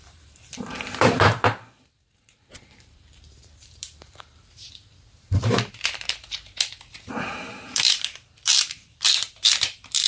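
Workbench tool-handling noise while a screwdriver loosens the screw of a homemade rubber-disc drill polisher: a cluster of clicks and knocks about half a second in, then a run of short rasping strokes, about two a second, near the end.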